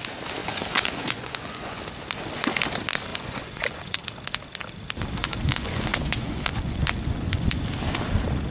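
Wood campfire crackling, with irregular sharp pops and snaps of burning wood throwing sparks. A low steady rush comes in under the pops about halfway through.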